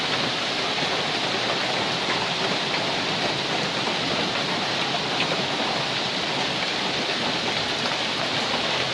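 Steady rain falling in the forest, an even hiss that holds at the same level throughout.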